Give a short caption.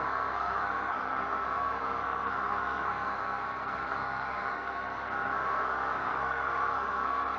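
Paramotor engine and propeller running steadily in flight, one constant engine note with only slight shifts in pitch.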